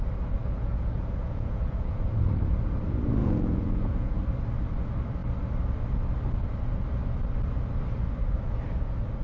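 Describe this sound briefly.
A 1965 Chevrolet Corvair's rear-mounted, air-cooled flat-six engine running while the car is driven along a winding road, mixed with continuous road and wind noise, picked up by a microphone outside the car.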